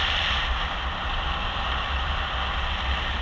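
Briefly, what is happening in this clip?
Steady rush of airflow over the microphone of a paraglider in flight, with a low rumbling buffet underneath.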